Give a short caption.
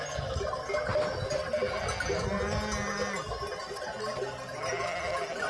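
A large flock of sheep bleating, many calls of different pitches overlapping one another.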